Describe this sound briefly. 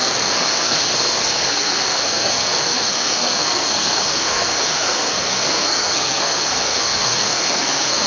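Steady high-pitched drone of insects, with a constant whine, over an even rushing hiss from a flooded, fast-flowing muddy river.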